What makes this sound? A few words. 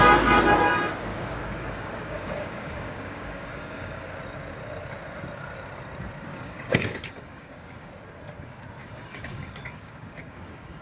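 traffic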